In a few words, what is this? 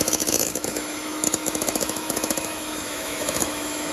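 hand mixer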